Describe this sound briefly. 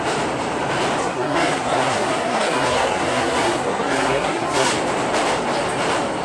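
Running noise heard inside a Hankyu 9000 series electric train car in motion: a steady loud rumble of wheels on rail, with frequent irregular clicks and clacks from rail joints and points.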